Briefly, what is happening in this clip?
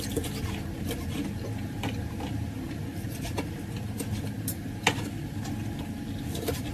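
Chef's knife cutting soft cooked pork stomach on a plastic cutting board, with a fork steadying the pieces: irregular light taps and clicks of the blade and fork against the board, over a low steady hum.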